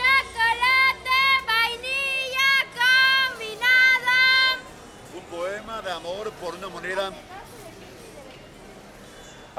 de Mayo, Centro histórico de Puebla, Puebla, Pue., Mexique - Calle 5 de Mayo - Puebla
Puebla (Mexique)
Rue 5 de Mayo
d'innombrables marchands ambulants. - extrait